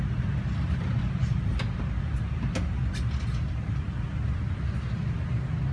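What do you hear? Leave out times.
Steady low rumble of road traffic, with a few faint short high sounds over it.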